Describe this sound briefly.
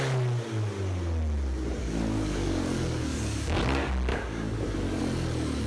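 The stock exhaust of a warmed-up 2012 Fiat 500 Abarth with its 1.4-litre turbocharged four-cylinder engine. The engine idles between several quick throttle blips, and the pitch rises and falls each time.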